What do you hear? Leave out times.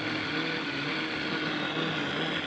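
Countertop blender running at speed, puréeing cooked potato and leek soup into a smooth cream.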